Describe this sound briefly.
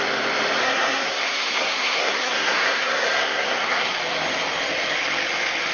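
Handheld power tool running steadily on white PVC pipe: a continuous motor noise with a high, steady whine.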